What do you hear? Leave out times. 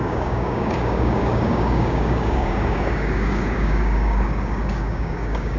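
Road traffic: a steady rush of tyres and engines from passing cars, swelling several times as vehicles go by.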